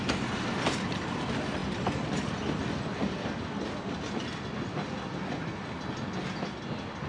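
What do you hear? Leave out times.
Old-style passenger coaches rolling past close by, their wheels clicking over the rail joints over a steady rolling rumble.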